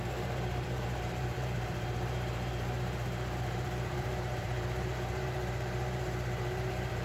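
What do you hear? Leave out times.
Vintage tractor engine running steadily under way, heard from inside the cab: an even, unchanging deep drone.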